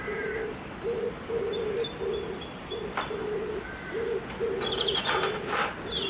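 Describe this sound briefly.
Background birdsong.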